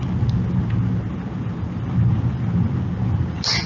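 Low background noise of a lecture microphone with a faint rumble and a few faint ticks. Near the end comes one short hiss.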